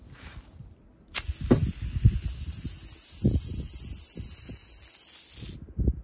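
A homemade wooden slingshot for arrows firing: a sharp snap as the rubber bands release the arrow, then a steady high hiss that cuts off suddenly about four seconds later, with several dull thumps scattered through it.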